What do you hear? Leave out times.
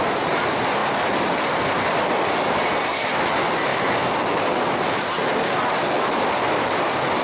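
The dense, unbroken hiss and crackle of many festival fireworks rockets being fired together at street level, with a few short falling whistles.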